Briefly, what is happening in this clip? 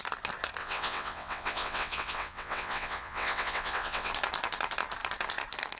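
Aerosol can of Army Painter white primer being shaken hard: the mixing ball rattles inside in a fast, continuous run of clicks, mixing the primer before spraying.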